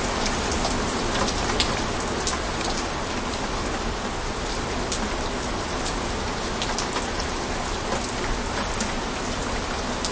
Thunder Rush. 28 July 2021
Heavy rain followed by a blast of thunder that 'rushes' away and fades. I've left enough room for an audio edit to fit your project. Enjoy. On playback, there seems to be a very high pitched 'tick' in places. This is NOT part of the original recording and is NOT included when 'Downloaded'. I think this must be a slight fault on the web site.
thunder, Rain, Rolling